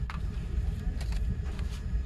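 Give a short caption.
Steady low rumble throughout, with scattered light clicks and taps as a plastic CD jewel case, a picture card and a paper booklet are handled and set down.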